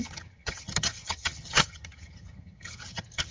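A deck of oracle cards being shuffled by hand: a quick, irregular run of sharp card flicks and snaps, easing off for a moment in the middle.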